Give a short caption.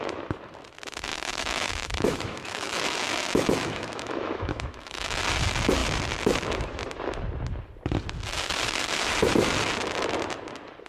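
Pyrotrade Xenon 16-shot firework battery firing.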